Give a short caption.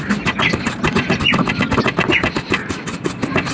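A round stone crushing garlic with turmeric powder in a small steel bowl: irregular sharp knocks and scrapes of stone against the metal.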